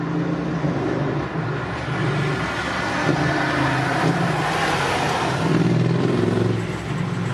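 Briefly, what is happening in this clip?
Road traffic.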